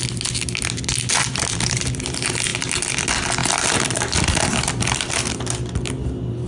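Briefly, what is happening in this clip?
Paper trading cards being handled and flipped, with scattered light flicks and taps.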